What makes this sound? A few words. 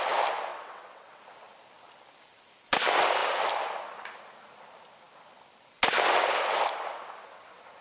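revolver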